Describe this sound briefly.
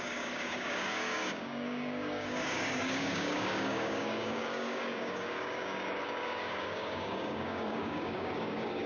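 Drag-racing engines run loudly at the starting line.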